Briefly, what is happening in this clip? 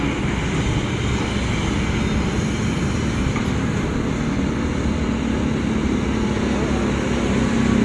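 Kobelco long-reach excavator's diesel engine running under hydraulic load as the boom swings and the bucket digs into riverbank soil.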